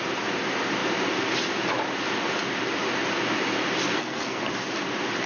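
Steady roar of a coal forge's fires under forced air from the blower, with a few faint metallic clinks of tongs and tools being moved in the fire.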